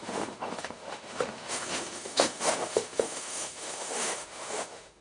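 Packaging rustling and crinkling with small irregular taps as a book is taken out of its wrapping by hand; it stops about five seconds in.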